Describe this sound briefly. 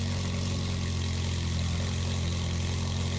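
Ferrari 488 GTB's twin-turbo V8 breathing through a Capristo full exhaust system with 100-cell catalytic converters, stationary. It idles steadily.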